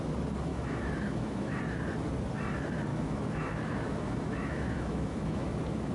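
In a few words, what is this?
crow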